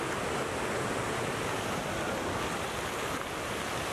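Steady rush of water from a large pool's fountain jets spraying and splashing.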